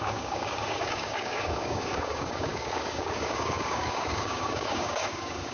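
Motorcycle engine running steadily while riding, with low road and wind rumble. A single sharp click sounds about five seconds in.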